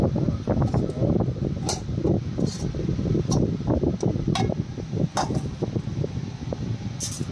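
Wind buffeting the microphone in a steady low rumble, with a few light metallic clicks of a wire grill basket against a steel karahi as the grilled chicken is unloaded.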